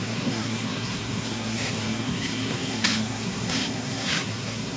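Distant electric RC aerobatic plane, a Dynam Sbach 342 with a brushless motor and propeller, giving a steady low drone as it flies high overhead. Five short hissing rasps come about every half second in the middle.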